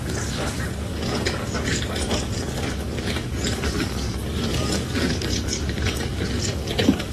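A kitten licking and nuzzling a person's face up close: many small soft clicks and rustling. A few short, slightly louder sounds come about seven seconds in.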